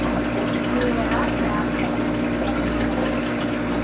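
Aquarium pump running steadily, a constant hum with moving water under it.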